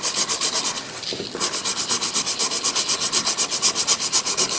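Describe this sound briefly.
Colored pencil shading on drawing paper.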